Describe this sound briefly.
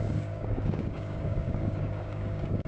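A small motorboat's engine running steadily under way, with water splashing along the hull and wind buffeting the microphone.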